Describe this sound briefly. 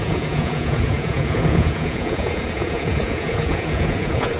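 SANY crawler excavator's diesel engine running with a loud, steady low hum.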